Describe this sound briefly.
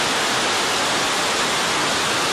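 Two-tier waterfall, about 30 m high, pouring into its plunge pool: a steady, loud rush of falling water.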